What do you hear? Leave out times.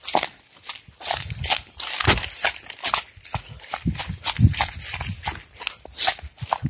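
Footsteps hurrying through dry, dead grass: irregular crunching and rustling strides.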